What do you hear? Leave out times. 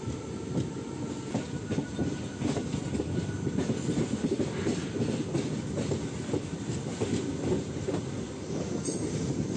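Passenger train coaches running on the rails: a steady rumble with wheels clacking over rail joints and a faint high whine, growing gradually louder.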